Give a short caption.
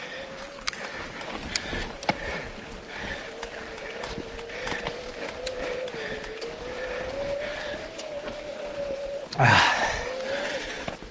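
Bikes rolling over a loose dirt trail, with scattered clicks and crunches from the tyres and a steady whine that wavers slightly in pitch through most of the stretch.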